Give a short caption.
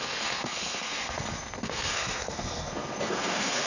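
Skiing through wet, slushy snow: irregular crunching and scraping steps.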